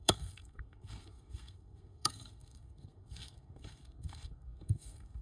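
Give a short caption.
Metal spoon mixing raw minced meat with chopped onion and herbs on a plate.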